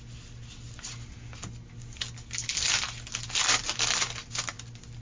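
Foil wrapper of a Pokémon TCG Guardians Rising booster pack being torn open and crinkled by hand. The crackling comes in a run of bursts over about two seconds in the second half.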